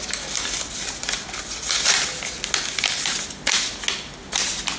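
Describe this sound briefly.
Sheet of colour paper being folded and creased by hand: faint, frequent crinkles and rustles.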